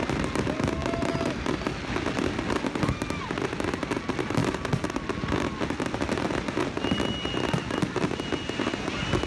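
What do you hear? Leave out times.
Aerial fireworks display: a dense, continuous run of bangs and crackling shell bursts.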